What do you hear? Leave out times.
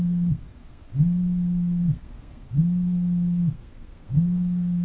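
Mobile phone on vibrate, buzzing with an incoming call.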